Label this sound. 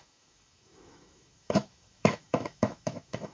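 soldering iron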